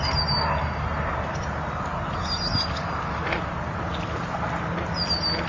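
Canada geese feeding in shallow water, dabbling and splashing softly with their bills. Short high bird chirps come three times.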